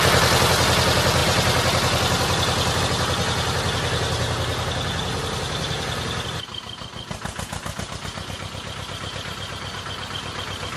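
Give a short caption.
A tractor's diesel engine running at idle with an even, pulsing beat.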